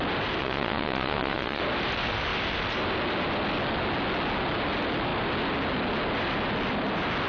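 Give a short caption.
Loud, steady rush of air over the microphone of a camera riding on a flying RC Easy Star model plane.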